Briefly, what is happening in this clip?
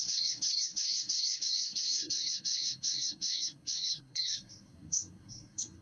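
Olive-backed sunbird calling in an excited chatter.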